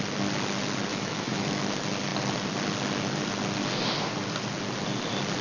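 Steady rushing background noise with a low, even hum underneath, like a running machine close to the microphone.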